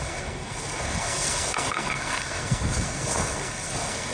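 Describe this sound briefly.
Wind buffeting the microphone as an uneven low rumble.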